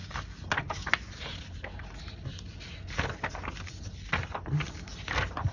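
Sheets of thin patterned craft paper being handled and laid down one after another by hand: an irregular run of short paper rustles and scrapes.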